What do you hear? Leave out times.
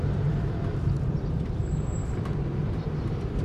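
Open-top sightseeing bus driving along a street: steady engine rumble and road noise heard from the top deck, with passing traffic.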